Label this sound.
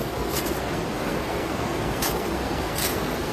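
stream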